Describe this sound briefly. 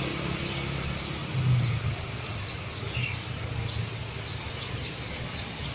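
Insects trilling, one high, unbroken tone, with a few short bird chirps.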